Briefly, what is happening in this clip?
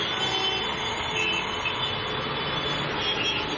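Steady din of road traffic: vehicle engines and tyres running, with faint high tones over it.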